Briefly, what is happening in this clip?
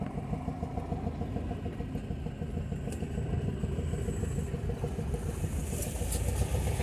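A vehicle's engine running as it drives slowly over a log bridge and along an overgrown dirt track.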